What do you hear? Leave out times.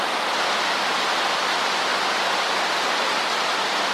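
Heavy rain pouring down, a loud, steady hiss.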